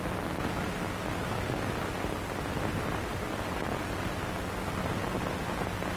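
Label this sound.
film soundtrack noise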